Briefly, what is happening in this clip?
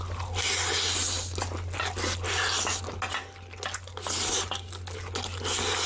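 Close-miked eating sounds: two people chewing mouthfuls of bibimbap and kimchi stew, with wooden spoons clicking and scraping on a glass bowl and a pan. The noise comes in irregular loud bursts between quieter stretches.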